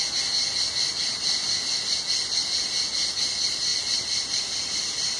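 Cicadas singing in chorus: a steady high-pitched buzz with a fast, even pulsing.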